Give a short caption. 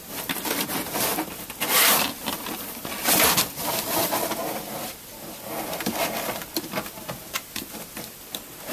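Cardboard boxes crinkling, scraping and knocking as a cat climbs over and into them, in irregular bursts.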